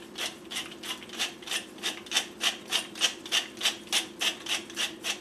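Hand-twisted pepper grinder turned over and over, a steady run of short grinding strokes about three a second. The grinder puts out little pepper per turn, so it is twisted many times.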